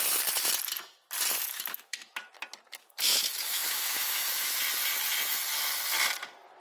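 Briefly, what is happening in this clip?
A cordless power driver runs in the bolts on a 6T40 transmission's side cover.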